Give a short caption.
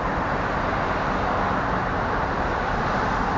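Steady road traffic noise, a continuous rushing hum that swells and eases a little.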